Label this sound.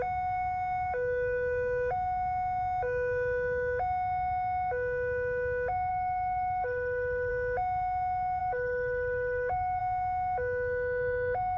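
crossing alarm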